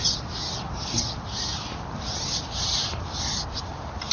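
Carbon fishing pole being shipped out, sliding in rasping, hissing strokes about twice a second, with one sharp click near the end.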